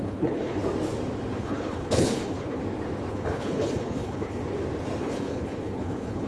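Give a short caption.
Steady mechanical rumbling noise with a few sharp clacks over it.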